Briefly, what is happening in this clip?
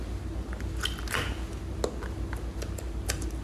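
Scattered sharp clicks and taps from small clear plastic slime containers being handled as slime is pulled out of them, with a faint steady hum underneath.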